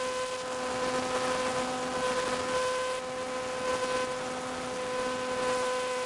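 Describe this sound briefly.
The engine of the camera-carrying aircraft running at a steady high drone.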